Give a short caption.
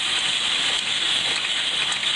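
Empty cigarette tube making machine running at production speed: a loud, steady machine noise with a strong high hiss and no distinct beat.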